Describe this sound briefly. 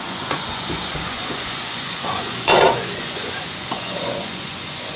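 Hot food sizzling in a cast-iron pan just off the grill, with light knife clicks on a wooden board.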